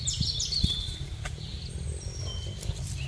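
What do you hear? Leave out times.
Birds chirping, short high calls and quick falling whistles scattered throughout, over a faint low steady rumble.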